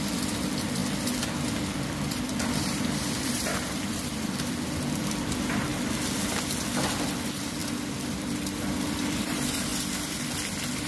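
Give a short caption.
Eggs sizzling on a large flat-top griddle while more eggs are cracked onto it one after another, over a steady low hum.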